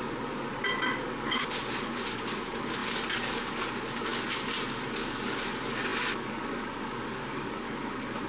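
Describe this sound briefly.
A steady low mechanical hum throughout.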